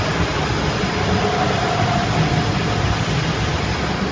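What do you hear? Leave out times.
Rotary egg tray forming machine running: the steady mechanical noise of the turning mould drum and its drive, with faint steady tones over it.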